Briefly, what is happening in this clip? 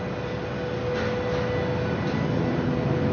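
Steady whir of a commercial kitchen's exhaust hood and lit gas grill burners.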